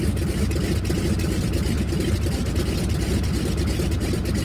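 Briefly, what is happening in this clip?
Spartan Executive's Pratt & Whitney R-985 Wasp Junior nine-cylinder radial engine idling steadily, with no change in speed.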